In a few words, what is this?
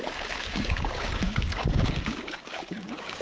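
fish splashing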